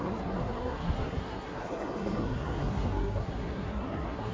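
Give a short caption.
Wind buffeting the microphone of a camera carried on a moving bicycle, a heavy low rumble that swells and eases, mixed with road and traffic noise.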